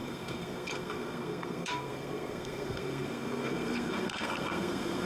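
Light metallic clinks of tongs and a steel bar against the anvil: a sharp one about half a second in, another about one and a half seconds in that rings briefly, and a cluster of small clinks near the end, over a steady hum.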